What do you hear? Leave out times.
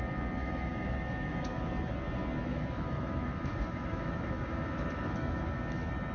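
Jet airliner heard from inside the cabin during the takeoff roll: engines at takeoff power with steady whining tones over a heavy, continuous rumble.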